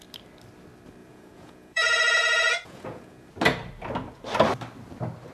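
An electric doorbell buzzer sounds once, a steady buzz of just under a second about two seconds in. A door handle is then turned with a few clicks and knocks.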